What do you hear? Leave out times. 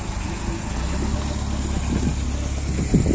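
Light van's engine running steadily at low revs, a constant low hum.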